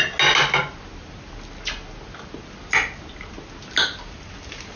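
A person chewing roasted pork close to the microphone: scattered sharp, wet mouth clicks and smacks. The loudest cluster comes near the start, then single clicks about once a second.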